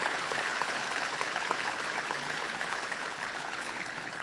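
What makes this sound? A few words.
applause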